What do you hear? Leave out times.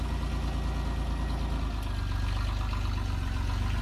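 1990 Oldsmobile Cutlass Supreme's 3.1-litre V6 running cold through a single Thrush turbo muffler.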